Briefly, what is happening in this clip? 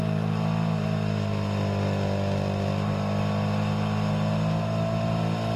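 Motorcycle engine running on the road, its pitch rising and falling with the throttle.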